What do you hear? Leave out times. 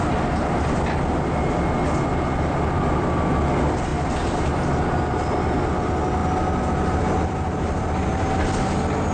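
Volvo B7TL double-decker bus under way, heard from inside the passenger saloon: its seven-litre six-cylinder diesel engine running steadily with a transmission whine.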